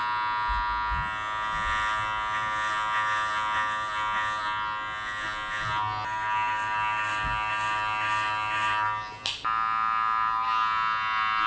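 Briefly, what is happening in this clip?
Electric hair clippers buzzing steadily while cutting a fade.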